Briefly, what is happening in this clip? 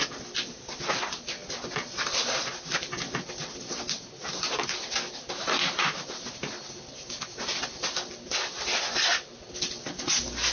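A plastic plant pot scraping and knocking as it is pulled out of a larger outer pot and set down, with scattered taps and rustles of gloved hands working potting soil.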